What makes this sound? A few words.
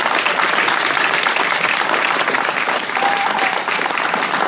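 audience applause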